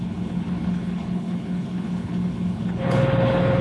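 Steady low drone of a ship's machinery heard inside the vessel. About three seconds in it grows fuller and a steady higher-pitched hum joins it.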